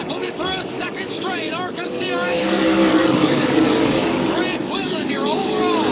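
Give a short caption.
A pack of V8 late model stock cars racing on a short oval.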